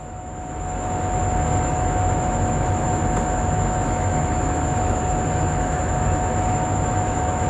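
Steady mechanical hum and rumble with a few constant whining tones, growing louder over about the first second and then holding level.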